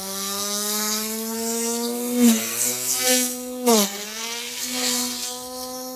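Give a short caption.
OMP M2 V2 electric RC helicopter in flight.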